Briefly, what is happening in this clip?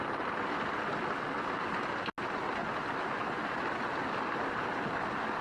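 Steady rain falling, an even hiss of drops on outdoor surfaces.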